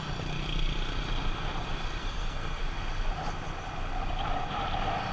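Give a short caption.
Riding a motorcycle in traffic, heard from a helmet-mounted camera: steady engine and wind noise with passing vehicles.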